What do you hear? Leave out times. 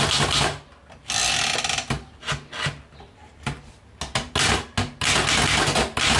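Monarch Pioneer portable typewriter being typed on.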